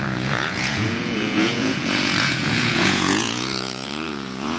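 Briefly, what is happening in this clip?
Honda CRF four-stroke motocross bikes on the track, their engines revving hard and dropping off again and again, rising and falling in pitch as they accelerate out of corners and shift through the gears.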